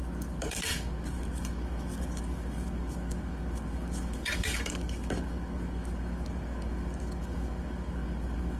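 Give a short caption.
Small scissors snipping through a dry brown wrap, giving a few sharp clicks.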